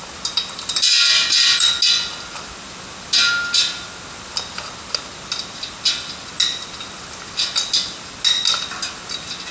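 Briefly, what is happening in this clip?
Metal kitchen tongs and a stainless steel bowl clicking and clinking while raw potato strips are moved into an air fryer basket: scattered light taps.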